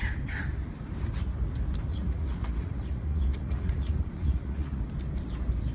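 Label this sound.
bird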